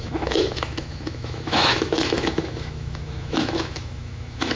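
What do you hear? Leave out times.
Hands working a leather boot and a welt strip.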